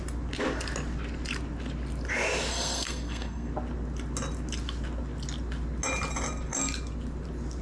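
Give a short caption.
A person chewing and biting food close to the microphone, with small mouth clicks.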